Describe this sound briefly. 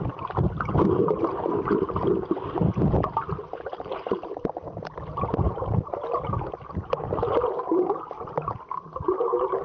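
Underwater water noise around a swimming snorkeler.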